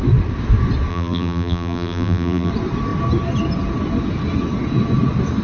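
Electric tram passing: a steady low rumble of wheels on rails with a faint, even motor whine.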